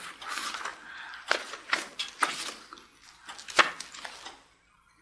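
Pages of a large book being turned and handled: a series of short, dry paper rustles and flicks, dying away about four and a half seconds in.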